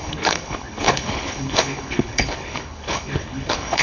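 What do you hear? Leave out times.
Close-miked chewing of crisp raw sea kale stems: irregular crunches and wet mouth clicks, with a few light clinks of a spoon against a ceramic bowl and plate.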